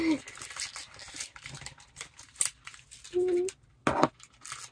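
Plastic and foil toy packaging crinkling and tearing in the hands as a blind-bag capsule is opened, with scattered small clicks and one sharper snap about four seconds in.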